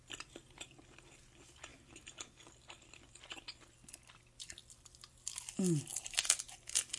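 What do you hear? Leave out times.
Close-up eating sounds: soft mouth and chewing clicks.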